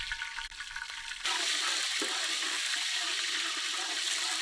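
Mustard seeds sizzling in hot sesame oil in a pan. A steady, loud sizzle starts suddenly about one and a half seconds in.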